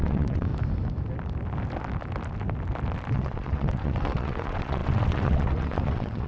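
Wind buffeting the phone's microphone: a low, ragged rumble that swells and eases in gusts, strongest about five seconds in.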